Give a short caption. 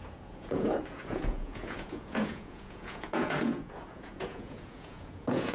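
Hollow knocks and bumps of plastic containers, a storage box and a washbasin, being put down and handled on a tiled bathroom floor.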